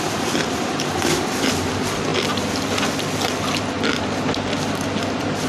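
Someone biting and chewing small crunchy wild melons (kachri) close up, a scatter of short sharp crunches over a steady low hum.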